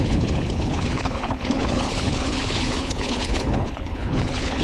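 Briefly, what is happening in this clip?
Mountain bike rolling fast down a dirt flow trail: tyres on packed dirt and dry leaves and the bike rattling over the bumps, with wind buffeting the camera microphone.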